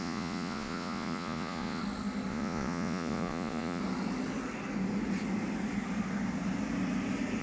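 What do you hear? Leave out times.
A 1997 Haas VF-3 CNC vertical machining center runs with a steady mechanical hum and whir.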